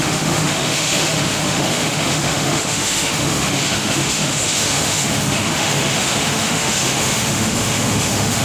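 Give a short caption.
Areca nut dehusking machine, driven by an 8 hp diesel engine, running steadily: an engine drone under a dense rattling hiss of dried nuts being thrashed and husked inside the drum.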